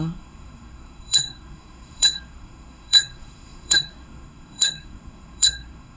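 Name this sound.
water glasses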